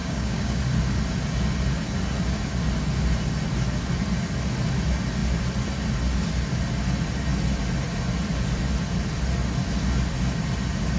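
Steady low background rumble that runs on without change, with no clear single event in it.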